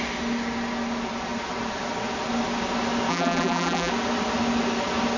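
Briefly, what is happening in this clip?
N700-series Tokaido Shinkansen train passing through the station at high speed.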